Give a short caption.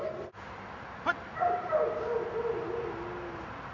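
German shepherd whining and yipping in high-pitched tones.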